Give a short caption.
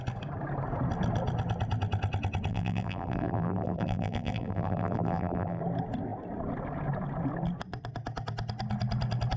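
BR45 hydraulic jackhammer hammering rapidly and steadily as it chips concrete underwater.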